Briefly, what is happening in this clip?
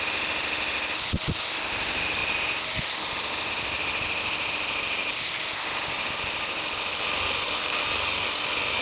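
Biax power scraper running, its reciprocating blade scraping a crosshatch pass into the ground cast-iron ways of a metal planer base. The noise rises and falls a little with the strokes.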